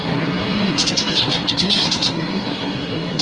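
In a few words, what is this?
budgie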